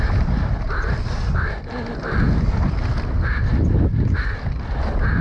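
Wind buffeting an action camera's microphone and trail rumble from an electric mountain bike being raced down a muddy enduro stage. A short, soft sound recurs a bit more than once a second, in the rhythm of the rider breathing hard with exertion.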